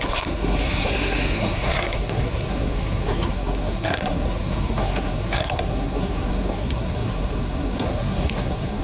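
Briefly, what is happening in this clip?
Small aluminum fishing boat on open water: a steady low rumble of wind and lapping water, with scattered clicks and knocks from a spinning rod and reel being handled.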